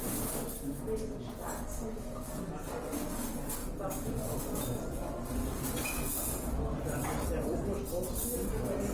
gasthaus lindbauer, linke brückenstr. 2, 4040 linz